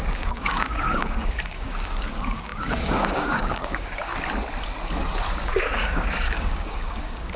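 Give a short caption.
Wind buffeting the microphone in a steady low rumble, with lake water lapping and sloshing around people wading in the shallows.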